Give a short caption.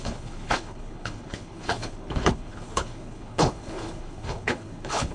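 Cardboard trading-card boxes and packs being opened and handled on a table: an irregular run of scrapes, rustles and light knocks.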